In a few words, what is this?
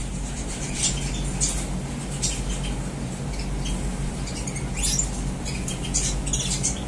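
canary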